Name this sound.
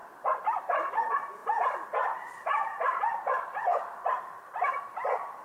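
dog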